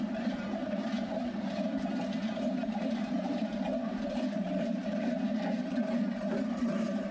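Many large goat bells strapped around the waists of Skyros Geroi dancers, clanging loudly and without a break as the dancers move.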